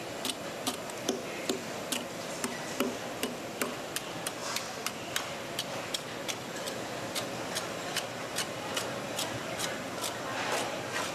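Rhythmic knocking of a utensil striking at a food stall, about two to three sharp strikes a second, over steady background noise.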